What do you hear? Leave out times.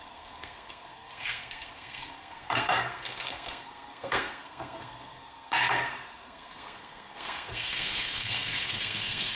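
A few scattered knocks.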